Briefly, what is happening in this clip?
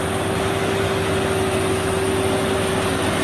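Tracked rice combine harvester running in the field while cutting and threshing rice: a steady engine hum under a haze of machine noise.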